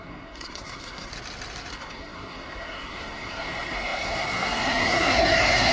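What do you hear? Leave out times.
JR East E217 series electric train passing through the station at speed without stopping.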